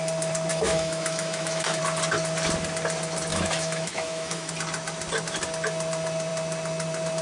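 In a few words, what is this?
stepper motor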